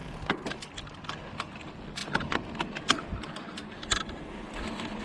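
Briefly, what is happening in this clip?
Bicycle rolling along a paved road, heard from a handlebar-mounted camera: a steady rush of road and wind noise with many small, irregular rattling clicks from the bike and its mount.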